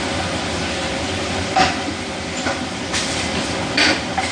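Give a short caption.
Wooden spoon stirring, scraping and knocking against a frying pan of tomatoes and garlic, over a steady hiss.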